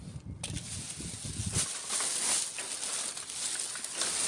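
Plastic bags crinkling and rustling as they are handled and pulled aside, a continuous crackly rustle that starts about half a second in.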